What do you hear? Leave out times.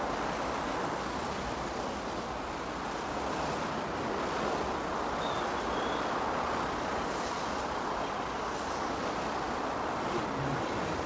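Steady hum of road traffic, with a few faint knocks and clicks.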